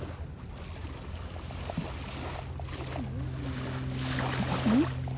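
A steady low motor drone, with a few short faint pitched sounds and a swell of hiss about four and a half seconds in.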